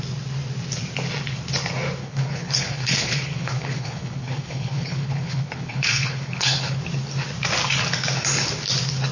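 Close-miked chewing of a mouthful of burger, with scattered small wet clicks and crackles, and light rustling of a paper napkin and wrapper. A steady low hum runs underneath.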